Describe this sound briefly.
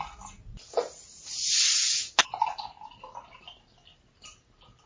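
Drinks being poured into a glass: a faint trickle of soju.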